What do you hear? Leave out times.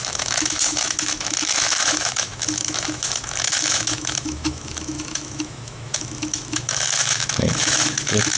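A 4x4x4 puzzle cube being turned by hand, its plastic layers clicking and scraping in runs of turns with brief pauses, as an edge-parity algorithm is worked through slowly.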